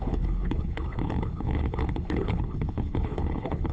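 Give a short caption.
Gusty wind buffeting the camera microphone on a small boat, a steady low rumble with frequent short slaps and knocks of choppy water against the hull.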